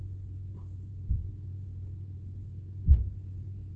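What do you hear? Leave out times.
Dull low thumps as a shirt is shaken out and pulled at to untangle it.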